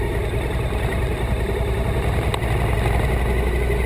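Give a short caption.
Motorcycle engine running as the bike pulls away and rides along at low speed, growing slightly louder.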